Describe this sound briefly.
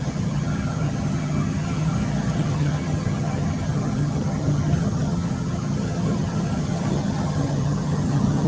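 Heavy diesel engines of a Hitachi ZW310 wheel loader and a dump truck running steadily at work, a low, even engine hum.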